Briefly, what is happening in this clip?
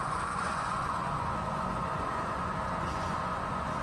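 HO-scale model freight train rolling past.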